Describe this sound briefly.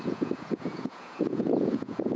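Gusty wind buffeting the microphone.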